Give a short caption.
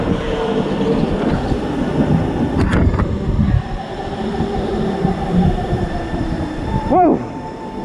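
Electric go-kart driven hard, heard from onboard: the electric motor whines.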